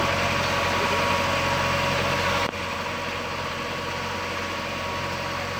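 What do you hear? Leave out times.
A small passenger boat's engine running steadily, with a steady hum over a rushing wash of water and wind.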